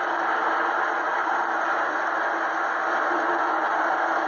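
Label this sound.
jet aircraft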